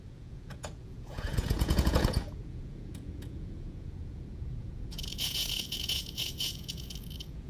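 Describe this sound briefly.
Briggs & Stratton engine of a Generac pressure washer pulled over by its recoil starter on its first start after a fuel tank and fuel line replacement.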